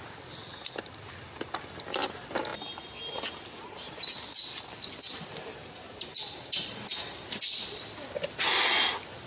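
Macaque monkeys giving a scattering of short, high-pitched squeaks and chirps, mostly in the second half, with a longer squeal about eight and a half seconds in.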